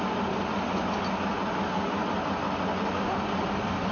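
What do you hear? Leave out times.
Boat engine running steadily, a constant low hum over a haze of noise.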